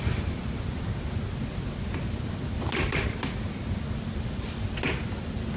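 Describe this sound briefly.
Sharp pops from the house's wall and ceiling framing when the wind blows, about half a dozen at irregular intervals, some in quick pairs, in an otherwise quiet room. The cause is unknown to the owners.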